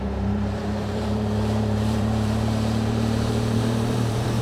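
A bass boat's outboard motor running steadily at speed: a low engine drone over the rush of water and wind.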